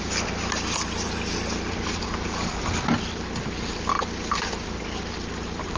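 Chevrolet Niva's engine running steadily as a low hum, with scattered short clicks and knocks, the loudest about three seconds in.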